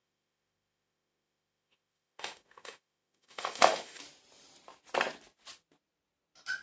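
Handling noise: a series of short rustles and knocks as bagged accessory blades and a battery charger are moved and set down, starting about two seconds in, the loudest about three and a half seconds in.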